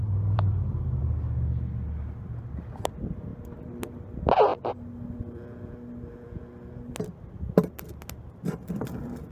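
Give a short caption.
Microwave-oven transformer rewound for high current, humming under load as its clamp jaws heat a metal strip.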